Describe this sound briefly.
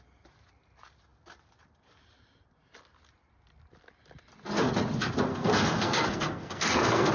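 Thin steel sheet-metal cabinet panels being wrenched, bent and knocked about, making rattling bangs and clatter in several bursts.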